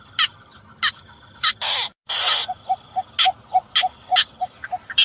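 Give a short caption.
Lure recording of bittern calls, the 'cò lép' and cinnamon bittern ('cò lửa'), played for night netting.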